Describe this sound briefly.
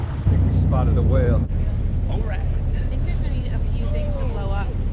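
Steady low rumble of a boat's engine and wind buffeting the microphone at sea, with water rushing along the hull.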